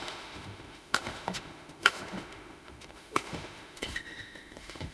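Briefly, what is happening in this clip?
Badminton rally: sharp racket strikes on the shuttlecock at irregular intervals, with footfalls on the court floor and short stretches of crowd noise between rallies.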